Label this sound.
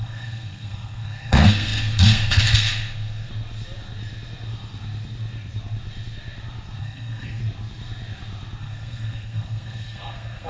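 barbell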